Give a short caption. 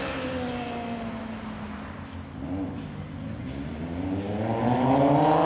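Kawasaki Z800's inline-four engine revving hard as the motorcycle accelerates.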